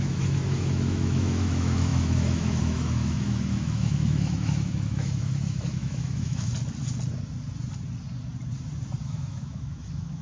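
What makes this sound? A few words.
vehicle engine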